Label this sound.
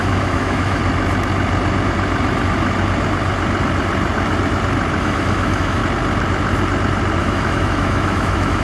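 truck engine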